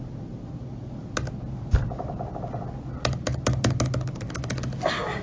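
Typing on a Lenovo laptop keyboard: two single key taps, then a quick run of about a dozen keystrokes.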